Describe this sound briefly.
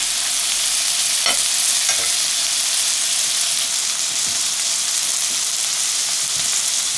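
Pork chops sizzling in foaming butter in a cast-iron skillet, with a steady hiss and the light clinks of a metal spoon basting them against the pan.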